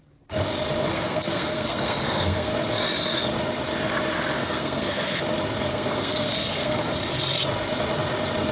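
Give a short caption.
Homemade wood lathe turning a wooden bowl blank while a long-handled hand tool cuts into its inside.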